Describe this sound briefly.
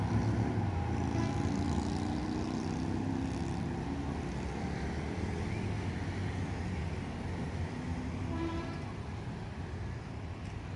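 Road traffic noise from motorbikes and cars, with the Batara Kresna railbus running on the street-side track among them.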